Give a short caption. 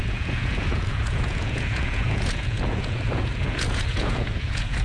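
Heavy wind buffeting on the microphone of a mountain bike speeding down a rocky dirt trail. Frequent sharp clicks and rattles come from the bike jolting over rocks and ruts.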